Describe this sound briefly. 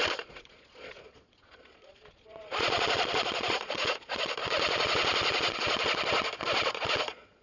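Airsoft rifle firing in rapid full-auto bursts.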